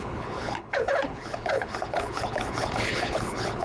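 Hard plastic rubbing and clicking as the pump assembly of a plastic garden pump sprayer is worked onto its tank by the handle. There is a sharp click about three-quarters of a second in, then a run of short, irregular rasping clicks.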